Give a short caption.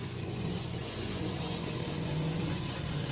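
Gasoline engine of a tracked remote-control lawn mower running steadily while it mows.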